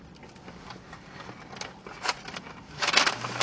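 Close-up chewing and handling of a paper-wrapped sub sandwich: soft wet clicks at first, then a loud crackling rustle about two and a half seconds in.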